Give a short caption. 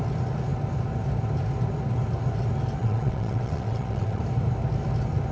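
2000 Bard 3-ton wall-hung heat pump running steadily in cool mode: a steady low compressor and fan hum.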